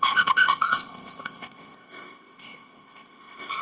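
A rapid run of about eight loud, high squeaks packed into under a second, each rising and falling in pitch. A brief voice follows near the end.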